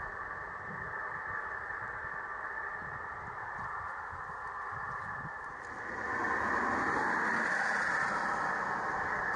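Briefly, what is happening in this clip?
Steady outdoor background noise with passing vehicles.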